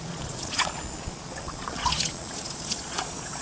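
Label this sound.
canoe paddle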